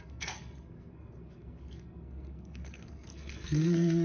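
Small handling clicks and rustles as something is poked into an airsoft tracer unit, with a short sharp scrape about half a second in, then a man's brief held hum near the end.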